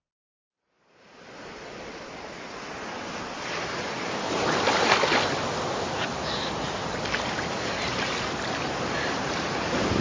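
Sea surf washing in and out, fading up from silence about a second in and then holding steady.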